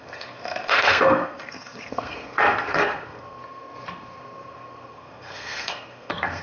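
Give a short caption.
Hand tools handled on a sheet-aluminum flap spar: a steel combination square and rule set down and slid across the metal, with a marker scraping along them. The result is a series of sharp clinks and scrapes, about half a dozen.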